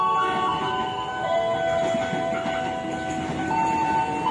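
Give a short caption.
KAI Commuter 6000-series electric multiple unit passing.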